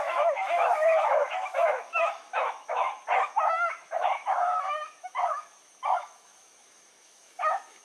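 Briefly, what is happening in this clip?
A pack of rabbit hounds baying as they run a rabbit's track.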